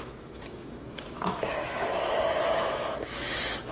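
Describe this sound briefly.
Breath blown through a drinking straw into a lump of slime, inflating a slime bubble.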